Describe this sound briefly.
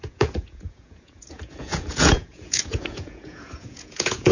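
Kitchen knife slitting the packing tape on a cardboard shipping box: tape and cardboard scraping and tearing in several irregular strokes.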